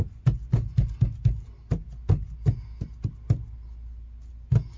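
Hands patting and pressing a non-slip mat down onto a round wooden board to set the super glue: a quick run of dull thumps, three or four a second, that stops about three and a half seconds in, with two more near the end.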